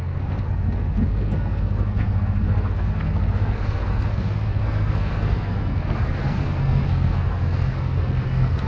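Boat motor running steadily with a low hum, wind buffeting the microphone; the engine note shifts about six and a half seconds in.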